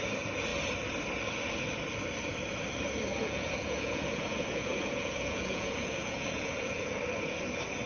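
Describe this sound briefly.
Lampworking bench torch burning steadily with an even rushing hiss as glass rods are heated and worked in its flame.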